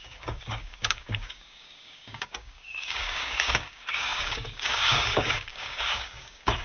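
Wooden roof poles knocking against each other, with a stretch of scraping in the middle as a pole is slid and rubbed along the others, and another sharp knock near the end.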